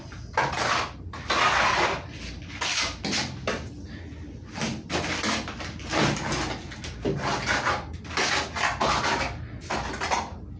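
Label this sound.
plastering trowel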